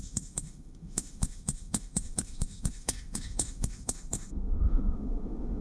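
A tent stake being hammered into frozen snow: a quick run of sharp, high strikes about four a second, with a short break just after one second, stopping about four and a half seconds in. Low wind rumble on the microphone follows near the end.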